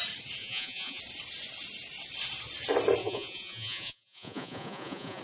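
Chopped onions sizzling in hot oil in a pot, a steady hiss that cuts off suddenly about four seconds in, leaving a much fainter hiss.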